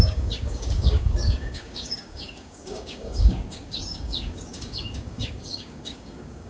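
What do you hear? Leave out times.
Small birds chirping.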